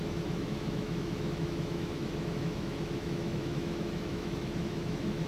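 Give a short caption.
Cabin ride noise of a 2009 NABI 40LFW hybrid transit bus under way: a steady drone of the drivetrain with a constant low hum and road noise.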